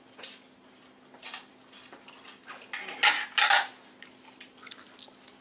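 Scattered clinks and clatters of dishes and cutlery handled on a table, loudest in two quick clatters about three and a half seconds in, over a faint steady hum.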